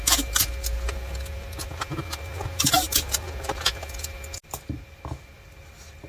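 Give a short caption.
Hands handling a hardcover journal and sheet of sublimation paper: scattered light taps, rustles and a few sharp clicks.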